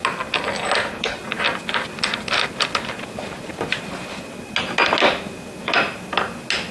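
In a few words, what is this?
hand tools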